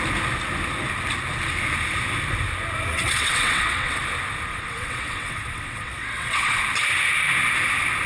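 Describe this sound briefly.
Ice hockey play: skate blades scraping and carving on the ice, with a few sharp clacks of stick and puck.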